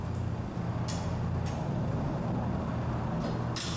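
Metal front handle of a saddle cart being extended and pinned by hand: a few light clicks, the sharpest near the end, over a steady low hum.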